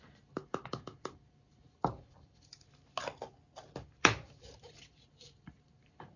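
Paint cups and a small plastic spoon being handled and set down on a work table: a quick cluster of light clicks about half a second in, then scattered single knocks, the loudest just before the middle.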